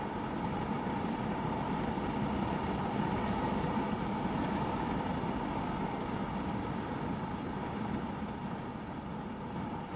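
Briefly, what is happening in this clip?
Suzuki SV650N's V-twin engine running while riding, with wind noise on the microphone.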